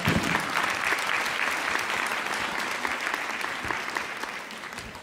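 Audience applause, the clapping thinning and dying away.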